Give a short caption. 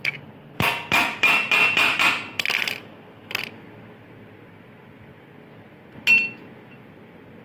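Rusted ball bearing being knocked out of a ceiling fan's cast metal end cover: about six sharp, ringing metal-on-metal strikes in quick succession.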